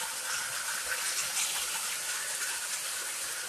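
O gauge model trains running on tubular three-rail track: a steady rolling noise of wheels and motors, with a faint high hum.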